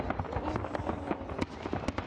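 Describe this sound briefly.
Aerial fireworks shells bursting in a dense, continuous barrage: many sharp bangs and crackles overlapping with no break.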